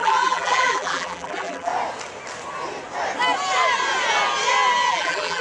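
Crowd of football spectators and sideline voices shouting and yelling together during a play, growing denser and more high-pitched about three seconds in.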